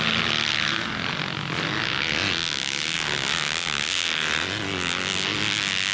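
2021 Yamaha YZ250F's 250cc four-stroke single-cylinder engine being ridden hard on a dirt track, its revs rising and falling with the throttle.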